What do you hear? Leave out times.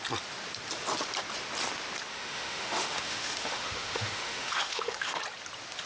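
Footsteps over leaf litter and the handling of things in a bag, a string of scattered clicks and knocks over a steady rushing hiss.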